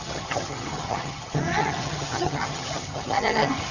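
A young child's high-pitched voice: two short calls or exclamations with wavering pitch, about one and a half and three and a half seconds in.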